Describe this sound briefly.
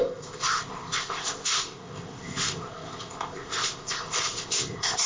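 Scattered clinks and knocks of kitchen bowls and utensils being handled and set down on a counter.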